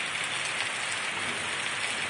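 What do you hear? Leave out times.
Heavy rain falling steadily in a thunderstorm, with scattered louder drops ticking on a nearby surface.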